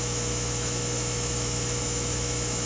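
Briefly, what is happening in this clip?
Steady low electrical hum with a faint high whine above it, unchanging throughout.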